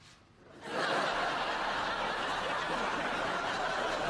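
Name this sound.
audience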